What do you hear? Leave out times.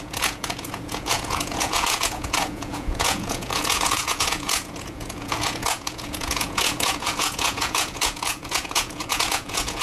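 Rapid clicking and clacking of a 3x3 Rubik's cube's plastic layers being turned in quick bursts during a timed speedsolve.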